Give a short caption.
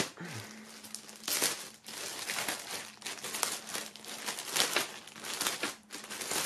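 Clear plastic packaging bag crinkling and rustling irregularly as hands handle and press on the jacket packed inside it.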